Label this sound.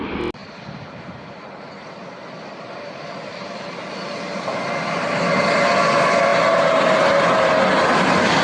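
freight train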